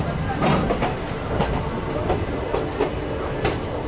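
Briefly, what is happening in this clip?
Express train coach's wheels rolling over rail joints as the train runs into a station.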